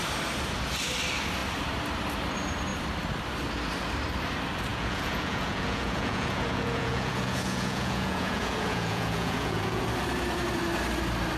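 City road traffic passing close by, a steady rush of tyres and engines. A heavy vehicle's engine hums with a pitched drone that grows stronger in the second half, and a short hiss cuts in about a second in.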